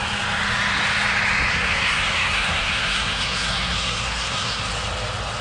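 Vehicle driving, heard from inside the cab: a steady engine hum under a rushing noise that swells about half a second in and eases off toward the end.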